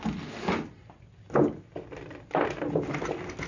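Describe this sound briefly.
Plastic-wrapped tool trays from a Kobalt 300-piece tool set being pulled out of their cardboard box and handled: several short bursts of scraping, rustling wrap and light knocks.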